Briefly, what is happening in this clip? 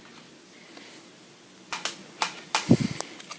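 Handling noises as a laser pointer is set down in its presentation box.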